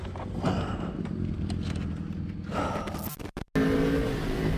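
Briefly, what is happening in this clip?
Ducati sport bike going down on wet asphalt.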